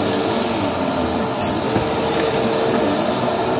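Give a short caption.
Bagless upright vacuum cleaner running on carpet: a steady motor hum with a high thin whine, its lower tone wavering as the vacuum is pushed back and forth.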